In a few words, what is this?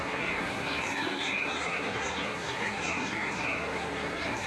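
bird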